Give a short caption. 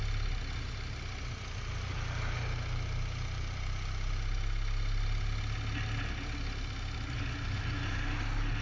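BMW touring motorcycle riding at highway speed.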